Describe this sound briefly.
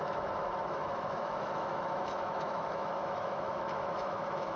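Edgwick metal lathe running steadily under power, a constant mechanical drone with a few held steady tones.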